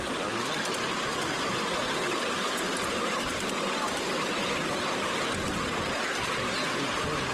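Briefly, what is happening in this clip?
Ride-on miniature Intercity 125 train running steadily along its track, heard from aboard: a constant rumble of wheels on rail and running gear, with wind on the microphone.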